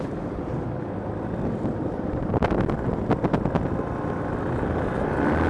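Paramotor engine and propeller running in flight, heard through an onboard microphone with wind noise over it. A quick cluster of clicks comes about two and a half seconds in, and the engine note rises near the end.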